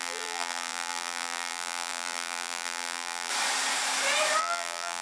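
Handheld hair dryer blowing steadily, a constant rush of air over a low, even motor hum.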